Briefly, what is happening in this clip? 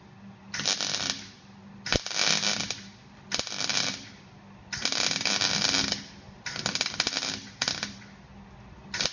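Snap-on MIG welder stitch-welding a broken exhaust bracket.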